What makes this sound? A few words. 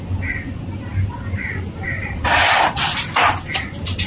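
handling noise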